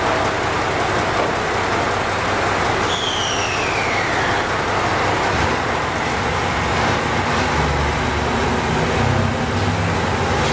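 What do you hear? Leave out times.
JR Shikoku 2700 series diesel multiple unit pulling out under power: a loud, steady diesel drone whose low throb steps up in pitch as the train gathers speed.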